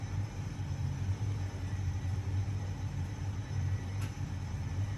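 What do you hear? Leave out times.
Hotpoint Reversomatic 9327 vented tumble dryer running on low heat: a steady, even rumble of the turning drum and motor, with a few faint ticks.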